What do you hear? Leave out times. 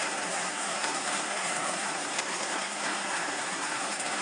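Tractor engine and the old trailed forage harvester it drives running steadily at constant speed, a loud even mechanical din with a steady low hum under it.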